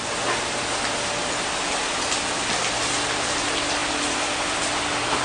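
Greenhouse circulation fans running steadily: an even hiss of moving air over a low motor hum.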